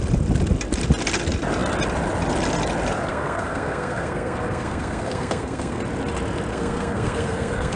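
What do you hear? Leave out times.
Bicycle being ridden: wind on the microphone mixed with tyre and road noise.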